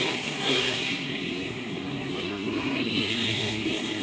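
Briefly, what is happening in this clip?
Small motorcycle engines revving as they ride past, the engine note rising and falling as they go by.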